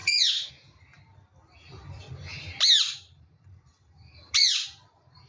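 Indian ringneck parakeet giving three loud, harsh squawks a couple of seconds apart, each call falling in pitch, over a low background rumble.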